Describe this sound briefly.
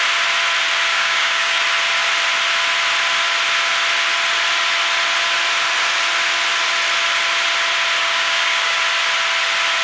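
HobbyZone Super Cub RC plane's electric motor and propeller whining steadily, picked up by the onboard camera together with a strong rush of airflow.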